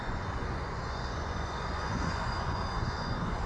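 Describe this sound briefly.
Twin Williams FJ44 turbofans of a Cessna Citation C525 business jet running at taxi power: a steady high whine over a low rumble.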